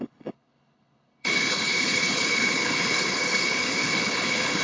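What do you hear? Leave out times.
Antonov An-124 turbofan jet engines, loud and close.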